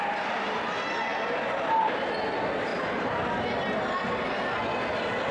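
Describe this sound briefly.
Spectator chatter and murmur echoing in a school gymnasium, steady throughout.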